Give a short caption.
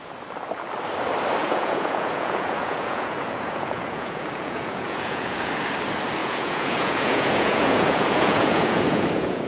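Ocean surf breaking and washing up a pebble beach, the noise swelling and ebbing in about five surges.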